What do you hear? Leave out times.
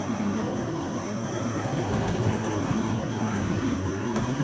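Steady mechanical rumble and hum of the Maxx Force roller coaster's ride machinery as a train is moved slowly along the track into its storage shed, with a faint steady high whine above it.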